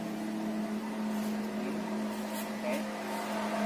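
A steady, even motor hum at one low pitch.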